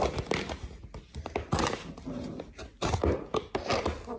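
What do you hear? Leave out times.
Hard clear-plastic toy capsule being worked open by hand: irregular knocks, cracks and crinkles of plastic, the packaging slow to give.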